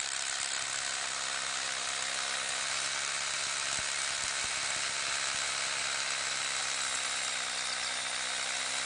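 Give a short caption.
Worcraft CRH-S20LiT 20V cordless rotary hammer drilling into concrete, running steadily.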